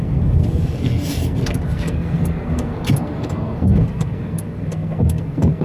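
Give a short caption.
A car being driven.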